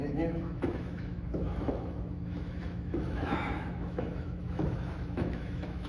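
Burpees on a gym floor: several short knocks and thuds as hands, feet and the dumbbell land, with breathing from the exercising men. A steady low hum runs underneath.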